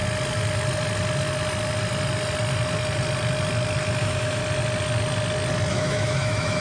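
Laser cutter running while it cuts cardboard: a steady mechanical hum with one constant whining tone, and a fainter higher tone joining about five and a half seconds in.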